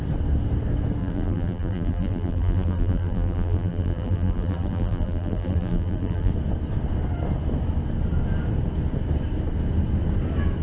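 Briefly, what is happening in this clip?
On-board sound of a KiHa 110 series diesel railcar under way: a steady low rumble of the underfloor diesel engine and the wheels on the rails.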